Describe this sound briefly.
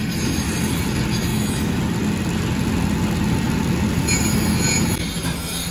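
Pillar drill press running, its bit drilling holes in cast aluminium fries-cutter parts.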